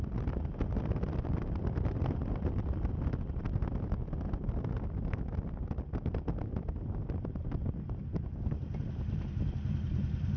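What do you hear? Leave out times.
Wind buffeting the microphone over a Harley-Davidson Sportster's air-cooled V-twin engine while the motorcycle cruises.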